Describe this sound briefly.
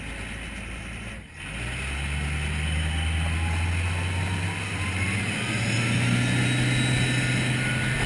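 Cummins 370 hp diesel engine of a Sea Vee 290 boat.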